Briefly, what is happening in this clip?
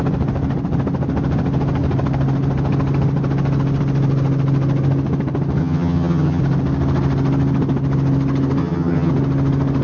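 Helicopter in flight heard from inside the cabin: a steady drone of engine and rotor over a rush of wind.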